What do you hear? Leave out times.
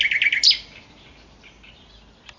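Common nightingale singing.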